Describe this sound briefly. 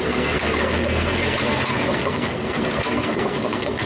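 Motor-driven mincer-type grinding mill running steadily as it grinds peanuts and red chilies into peanut-sauce paste, with sharp clicks at irregular intervals over its hum.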